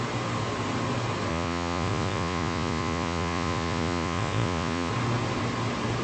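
Taylor 794 air-cooled soft serve machine running with a steady hum and fan noise.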